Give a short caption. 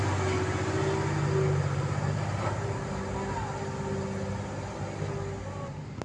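Hino 500 diesel dump truck laden with coal driving slowly through mud, its engine note holding steady and growing louder as it nears.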